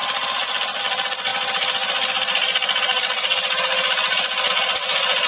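Mahindra Jivo 245 mini tractor's two-cylinder diesel engine running steadily under load as it pulls a tyne cultivator through the soil.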